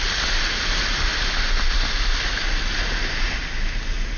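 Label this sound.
ocean waves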